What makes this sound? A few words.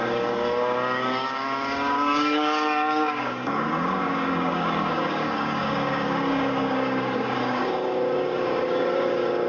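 race car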